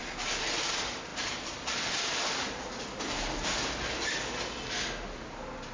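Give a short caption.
Hands handling and turning a knit-upper sneaker.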